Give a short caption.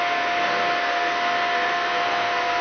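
Steady hiss with a constant high whine from a DB Class 101 electric locomotive moving slowly away in an underground station.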